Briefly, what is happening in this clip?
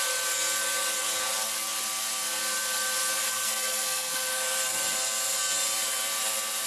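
Ryobi electric pressure washer running steadily, its motor and pump giving a held whine under the hiss of the water jet striking the driveway.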